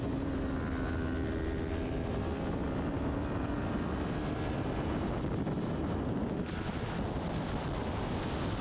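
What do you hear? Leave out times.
Kawasaki Ninja 400's parallel-twin engine running hard at racing speed, its pitch rising and falling as the revs change through the corners, under heavy wind rush on the bike-mounted microphone.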